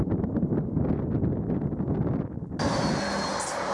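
Wind buffeting the microphone over an empty track. About three seconds in, there is an abrupt change to a Greater Anglia Class 755 FLIRT passenger unit passing at speed close by, with rolling noise and a thin high tone that falls slightly.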